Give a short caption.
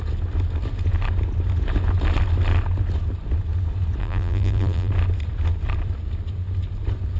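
Off-road vehicle driving over a rough dirt track: a steady low rumble from the engine and running gear, with a few knocks and rattles from the bumpy ground.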